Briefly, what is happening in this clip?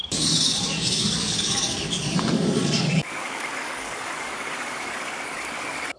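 A string of short nature recordings cut one after another.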